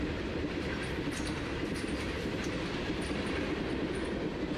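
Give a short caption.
Norfolk Southern freight train passing close by: a steady, loud rumble of steel wheels on rail, broken by repeated clickety-clack as the wheel trucks of the hoppers, tank cars and gondolas cross rail joints.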